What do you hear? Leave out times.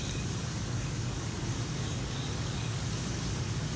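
Steady, loud street traffic noise, mostly motorbikes and scooters passing on a busy road.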